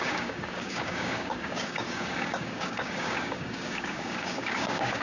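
A 5/16-24 tap cutting a thread in a workpiece on a metal lathe whose spindle is being turned over by hand: irregular light metallic clicks and ticks, with a few louder clicks about four and a half seconds in.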